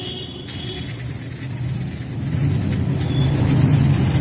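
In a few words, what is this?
brush rubbing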